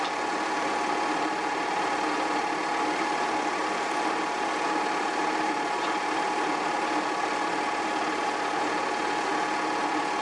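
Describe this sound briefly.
An 8mm film projector running: a steady mechanical hum with a few faint ticks.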